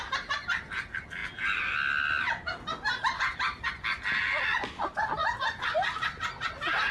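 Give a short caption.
Chickens squawking and clucking in agitated, irregular bursts during a scuffle with a dog, with some longer drawn-out squawks.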